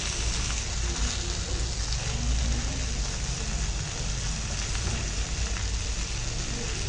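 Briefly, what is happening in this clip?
Marinated chicken drumsticks shallow-frying in oil in a cast-iron pan: a steady sizzle with fine crackling.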